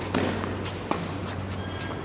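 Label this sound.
tennis ball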